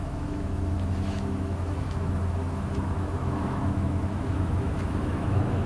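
A steady, low engine drone with a constant pitch.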